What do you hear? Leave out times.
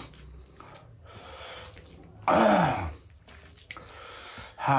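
Eating sounds: heavy breaths and sniffs through the nose while chewing, with rice and gravy being mixed by hand.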